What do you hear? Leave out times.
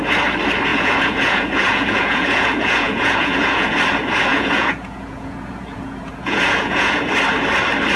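Ultrasound machine's Doppler audio of blood flow in a young Doberman's heart: a rough whooshing, rasping noise that pulses with each heartbeat, from a dog with a grade 5/6 murmur caused by a patent ductus arteriosus.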